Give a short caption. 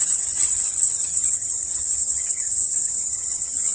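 Steady high-pitched drone of insects, unbroken throughout.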